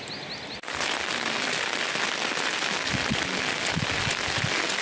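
Heavy rain falling close to the microphone, starting suddenly about a second in, with many individual drops striking nearby and a few low thuds. Before it, a quieter stretch with a bird's short repeated chirps.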